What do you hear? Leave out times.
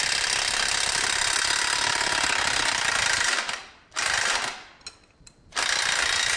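Cordless impact wrench (nut gun) hammering as it undoes a tractor's front axle bolts.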